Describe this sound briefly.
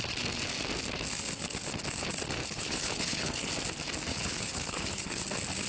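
Onboard sound of a Caterham Seven race car at racing speed: its engine running hard under a steady rush of wind on the open car.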